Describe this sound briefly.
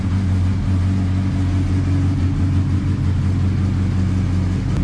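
Suzuki Hayabusa 1340 cc inline-four engine idling steadily after being started, running to check it after new spark plugs and a new air filter were fitted.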